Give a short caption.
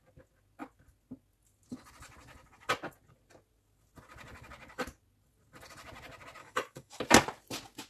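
Kitchen knife cutting raw fish into chunks on a plastic cutting board: soft scraping cuts and light taps of the blade on the board.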